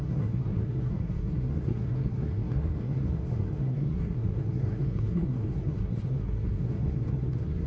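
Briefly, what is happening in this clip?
Cabin noise of a Boeing 737-800 moving slowly on the ground: the steady low rumble of its CFM56 jet engines and airframe.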